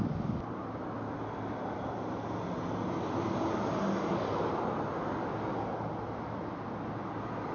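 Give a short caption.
Steady road traffic noise: a continuous hum of vehicle engines and tyres on a city street, swelling and easing slowly.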